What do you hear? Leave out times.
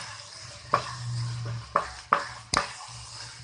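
A spatula stirring and scraping a thick carrot, sugar and khoya barfi mixture in a cooking pan on the stove.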